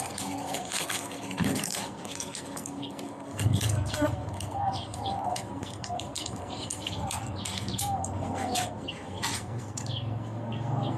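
Banana-leaf wrappings crackling and rustling as they are torn open by hand, with many short clicks throughout. Faint bird chirps run underneath.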